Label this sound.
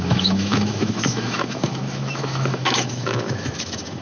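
clicks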